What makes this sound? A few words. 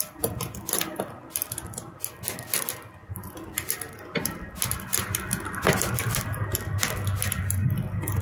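wood fire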